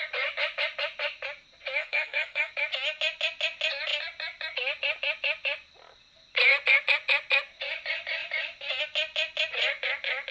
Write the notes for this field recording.
Frogs sound, Binaural recordings, Sony PCM D100+ Soundman OKM II